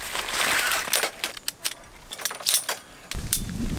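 Light metal clicks and clinks of a folding camping hanger rack's legs, bar and hooks being handled and fitted together, with its fabric storage bag rustling about the first second. Low wind rumble on the microphone near the end.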